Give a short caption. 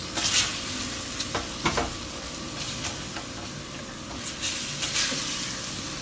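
Raw shrimp sizzling in olive oil in a stainless steel skillet while being stirred with a spatula, which scrapes and taps against the pan again and again.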